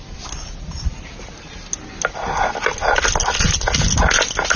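Stone pestle (nora) rubbed over a flat grinding stone (sil), crushing pointed gourd seeds into a paste. It starts quietly, with a few clacks about two seconds in, then becomes a loud, dense scraping of stone on stone with many short strokes.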